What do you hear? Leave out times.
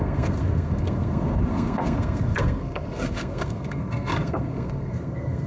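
Scattered metal clinks and knocks as a rusty rear brake caliper is worked loose and lifted off its disc.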